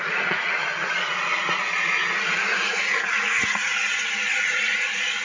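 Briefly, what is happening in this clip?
A house fire burning close by: a loud, steady rush of noise with scattered sharp crackles and pops.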